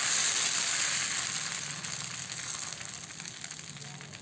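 Thin pitha batter sizzling on a hot tawa as it is spread with a ladle. The hiss fades steadily over a few seconds as the batter sets.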